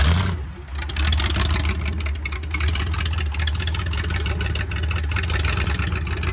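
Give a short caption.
V8 engine of a homemade ride-on tractor running with a steady low rumble.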